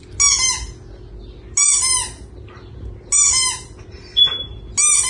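Green rubber bone-shaped squeaky dog toy squeezed four times, about every one and a half seconds, each a short high-pitched squeak.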